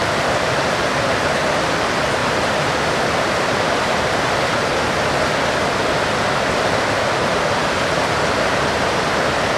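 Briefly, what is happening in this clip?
Heavy rain falling in a steady, even hiss with no let-up.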